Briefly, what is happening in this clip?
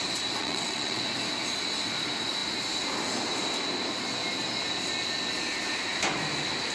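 Floor deck roll forming machine running, its steel rollers forming sheet steel into an 80 mm deep trapezoidal deck profile: a steady mechanical rumble with a constant high whine.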